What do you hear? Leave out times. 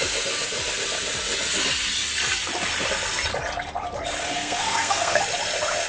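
Water running steadily from a bathroom tap, starting suddenly.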